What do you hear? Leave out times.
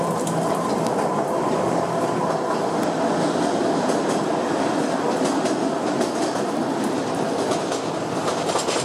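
Narrow-gauge train running steadily along its track, heard from an open carriage: a continuous rumble of wheels on rails with a fine, even clatter of rail joints and faint humming tones.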